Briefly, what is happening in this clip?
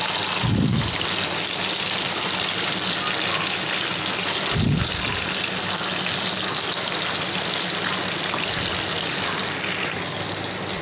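Whole marinated fish shallow-frying in oil in a nonstick pan.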